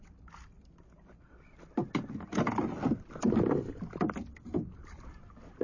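A run of irregular knocks and bumps on a small fishing boat, starting about one and a half seconds in and loudest around the middle.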